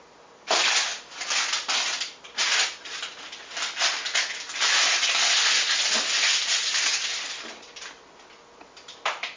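Parchment paper crinkling in uneven bursts as it is pressed and folded down over the open end of a 3-inch PVC pipe, followed by a few light clicks near the end.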